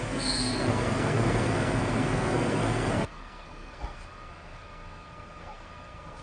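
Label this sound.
vehicle engine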